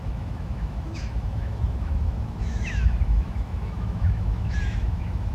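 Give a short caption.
A flock of crows cawing: a dozen or so short calls, some sliding in pitch, spread out and now and then overlapping.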